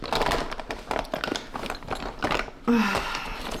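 Hands rummaging in a clear plastic zip pouch of nail-care items: the plastic crinkles and the small bottles and tools inside click and knock together in quick irregular bursts.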